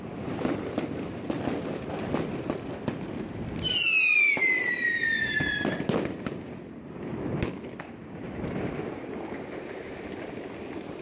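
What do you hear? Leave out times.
Fireworks going off all around: a steady barrage of sharp bangs and crackles, with several whistling fireworks falling in pitch.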